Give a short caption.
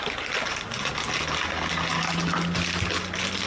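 Small cardboard blind box being opened by hand and the plastic bag inside handled: a rapid run of small crackles, rustles and clicks.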